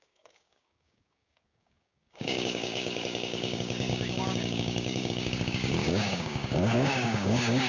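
Echo CS-590 Timberwolf two-stroke chainsaw, muffler-modded with the baffle removed, starting up about two and a half seconds in and running steadily. From about six seconds in it is revved up and down several times on the throttle.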